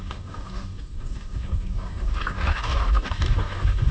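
Paddle strokes in the water beside a canoe: dipping and splashing, with a few small knocks.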